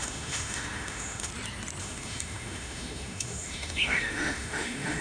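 Short animal calls, several bunched about four seconds in, over a steady background hiss with a constant high tone and a few light clicks.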